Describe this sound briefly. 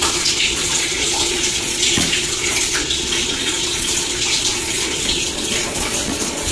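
Steady rushing noise with scattered light clicks and taps as hands press and adjust a plastic cover plate on a PVC door.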